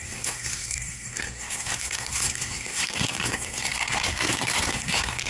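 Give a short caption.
Rustling and crackling of dry grass and straw.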